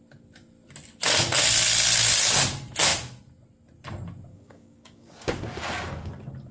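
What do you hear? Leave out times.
Light clicks and knocks of parts and tools being handled.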